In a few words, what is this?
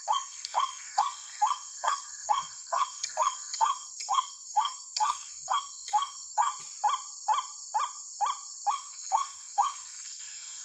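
bird call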